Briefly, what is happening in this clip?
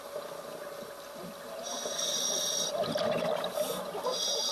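Scuba diver breathing through a regulator underwater.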